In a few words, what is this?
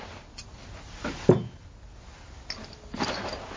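clinking objects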